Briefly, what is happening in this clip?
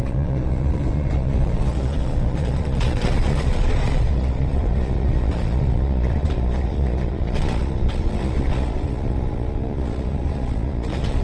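City bus heard from inside the cabin while under way: a steady low road rumble with the engine note rising and falling as the bus speeds up and slows, and scattered short rattles and knocks.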